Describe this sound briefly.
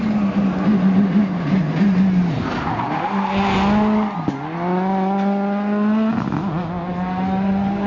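Renault Clio N5 rally car engine working through a hairpin. The revs fall and pick up on the approach.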